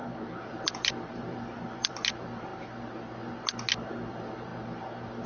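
Computer mouse button clicking: about three quick press-and-release pairs, each pair a fraction of a second apart, as the eraser tool is worked. A low steady hum runs underneath.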